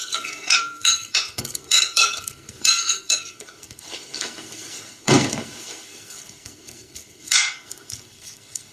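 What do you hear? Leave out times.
Glass bowl clinking and knocking against a serving dish as fried potatoes are tipped and scraped out of it.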